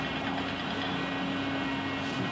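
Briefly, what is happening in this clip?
Steady hum and rush inside a moving cable-car gondola cabin.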